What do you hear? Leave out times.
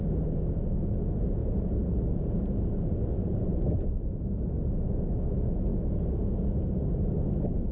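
Steady road and engine rumble of a car cruising on an expressway, heard from inside the cabin.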